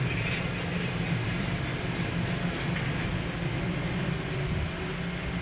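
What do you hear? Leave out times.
A steady low mechanical rumble, like an engine running.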